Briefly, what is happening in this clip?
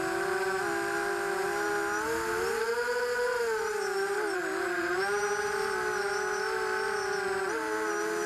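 ImmersionRC Vortex 250 racing quadcopter's brushless motors whining as heard from the onboard camera, the pitch rising and falling with throttle changes.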